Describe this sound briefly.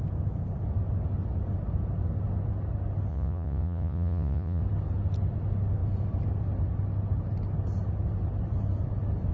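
Steady low drone of a car on the move, heard from inside the cabin, with a few faint ticks now and then.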